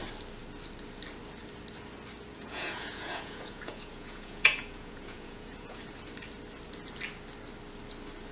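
A person chewing a mouthful of sausage stir fry with the mouth closed, soft and wet. There is one sharp click about four seconds in and a couple of fainter clicks near the end.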